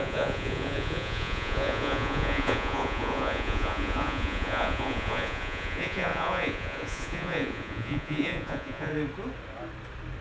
berlin, walterhöferstraße: zentralklinik emil von behring, raucherbereich - the city, the country & me: emil von behring hospital, smoking area
phoning man
the city, the country & me: september 6, 2012